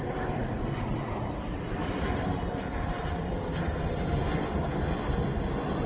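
A Xiamen Air Boeing 737-800's CFM56-7B jet engines on approach with landing gear down: a steady rumble growing gradually louder as the aircraft nears.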